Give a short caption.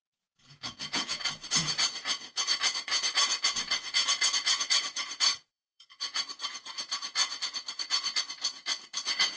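Small hand file rasping on the selector of a Tippmann M4 airsoft rifle, in rapid back-and-forth strokes. It is cutting clearance into the selector's detent cutaways so the part moves freely.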